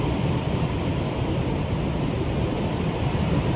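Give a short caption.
Steady rushing background noise with faint, indistinct voices under it.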